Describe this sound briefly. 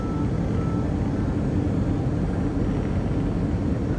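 Airliner cabin noise on the approach: a steady, loud rumble of engines and airflow heard from inside the cabin, with a faint high tone coming and going.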